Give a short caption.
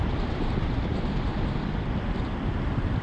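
Steady rushing wind noise from airflow over an exterior camera on a Cessna 210 Centurion rolling along the runway with its engine dead and propeller stopped after a catastrophic engine failure.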